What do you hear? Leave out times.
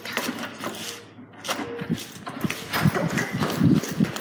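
Irregular taps and knocks at an uneven pace, with faint voices in the background.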